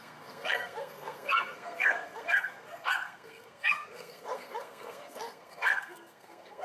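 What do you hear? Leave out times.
A dog barking repeatedly.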